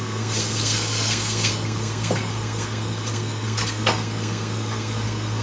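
A steady low hum with a faint hiss for a second or so early on and a few light clicks.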